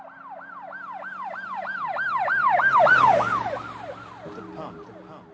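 Emergency-vehicle siren in a fast up-and-down yelp, about three sweeps a second. It grows louder to a peak about two and a half seconds in, then fades away as it passes.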